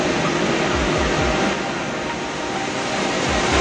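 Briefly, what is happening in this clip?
Steady machinery noise of a basement plant room with pumps and tanks.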